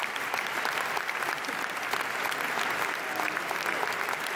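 A large audience applauding steadily, many hands clapping at once, as two guests are welcomed onto a stage.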